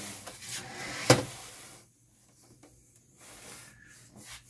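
The plastic case of a Flashforge Inventor 2 3D printer scraping and bumping on a wooden bench as it is turned around, with one sharp knock a little over a second in, then a few faint taps.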